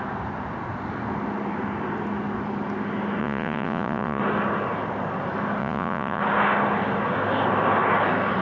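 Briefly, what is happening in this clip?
Bombardier Dash 8 Q400 turboprop airliner on landing approach.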